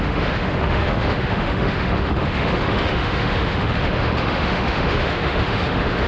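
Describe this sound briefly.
Motorcycle on the move: a steady low engine drone half buried under heavy wind rush on the microphone.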